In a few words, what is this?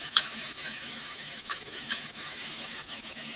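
computer mouse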